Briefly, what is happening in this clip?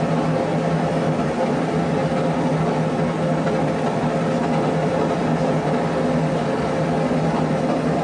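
Steady mechanical hum.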